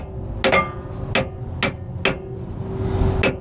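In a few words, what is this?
hammer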